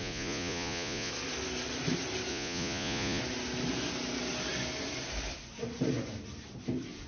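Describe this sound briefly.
Wooden cutting boards being power-sanded.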